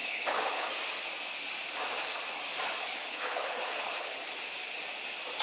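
A steady hiss, with a hippopotamus chewing hay in rough, noisy patches about a second long, one after another.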